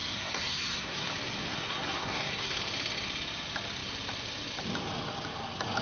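Steady engine-like running noise in the background, with a few faint light clinks of a stirrer against a glass beaker as potassium permanganate is stirred into water.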